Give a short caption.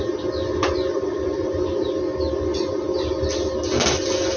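Electric arc tack welds on steel tubing.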